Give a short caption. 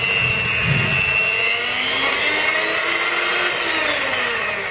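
Electric hand mixer whirring as its beaters whisk cake batter in a plastic bowl.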